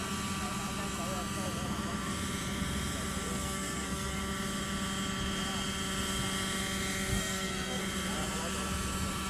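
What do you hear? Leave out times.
Radio-controlled model helicopter's glow-fuel engine and rotors running steadily at hover, a high engine whine whose pitch rises and falls slowly several times.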